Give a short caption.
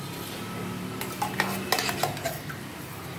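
Stainless-steel mixer-grinder jar and spoon clinking and knocking against a steel bowl as thick rice-and-curd batter is scraped out. A scatter of sharp clinks.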